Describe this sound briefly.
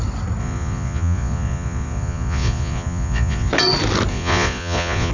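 Metal golf-net frame poles being handled in their fabric carry bag.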